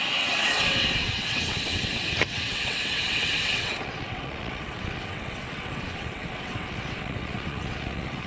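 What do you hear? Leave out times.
Tyre and wind noise of a road bike rolling on asphalt, heard from a camera mounted on the bike. There are two stretches of rear freehub ticking as the rider coasts.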